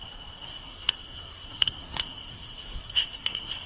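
A steady, high-pitched outdoor insect drone, with a few small clicks and taps of tool handling scattered through it, the sharpest about a second in and about two seconds in.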